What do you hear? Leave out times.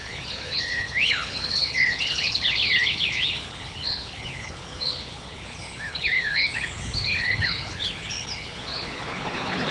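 Birds singing in spring woodland, many short chirps and several rapid trills.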